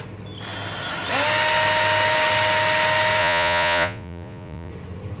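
Xenon XN-CDD505 12-volt cordless drill driver spinning its empty chuck in second speed gear: a motor run winds down right at the start, then about a second and a half in the motor whines up to a steady pitch, runs for about two and a half seconds and cuts off about three and a half seconds in.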